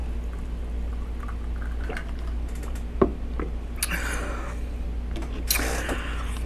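Close-miked drinking from a glass of iced cola: quiet sips and swallows with small clicks, then a sharp click a little past two and a half seconds in as the glass is set down on the wooden board. Two short bursts of hiss follow near the end, over a steady low hum.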